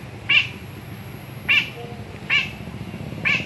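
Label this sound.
animal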